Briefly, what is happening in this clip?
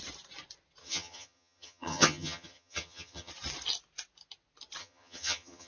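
Irregular rustling and small knocks of papers and plastic sleeves being rummaged through and handled.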